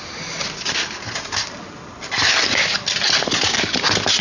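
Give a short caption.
Small metal knife parts rubbed by hand with an abrasive: long stretches of steady scraping, broken by short pauses and the clicks and knocks of parts being handled.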